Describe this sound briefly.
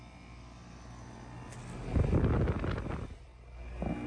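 2004 Goodman 3.5-ton packaged heat pump running steadily in cooling mode, its compressor and condenser fan giving a steady hum.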